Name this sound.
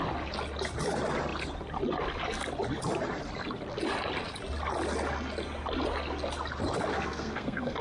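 kayak paddle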